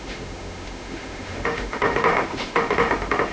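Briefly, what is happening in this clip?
Hands patting and pressing logs of soft, oiled biscuit dough on a metal baking tray.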